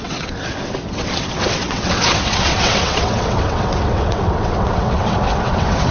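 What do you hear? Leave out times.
Handheld camera being moved about over rock and leaf litter.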